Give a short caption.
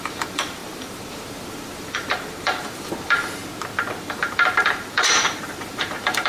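Small, irregular metallic clicks and taps.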